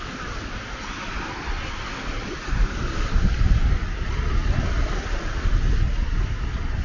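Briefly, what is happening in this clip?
Wind buffeting the microphone in uneven low gusts, over the steady wash of sea waves on a beach.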